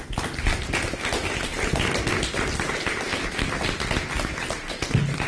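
Audience applauding: dense clapping from many hands that dies down near the end.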